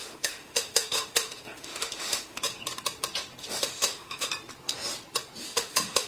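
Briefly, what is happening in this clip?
Chopsticks clicking and scraping against a plate and bowl in quick, rapid strokes as noodles are shovelled in and eaten.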